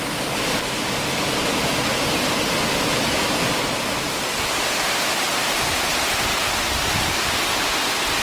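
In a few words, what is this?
waterfall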